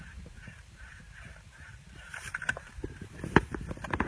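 Wind rumbling on the microphone, with scattered light knocks and one sharp click about three and a half seconds in.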